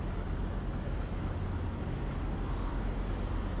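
Steady low rumble of idling diesel semi-trucks, with no single event standing out.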